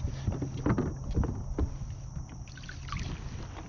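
Gear being handled on a plastic fishing kayak: a run of short knocks and bumps as a hand rummages in a soft-sided bag, over a low rumble.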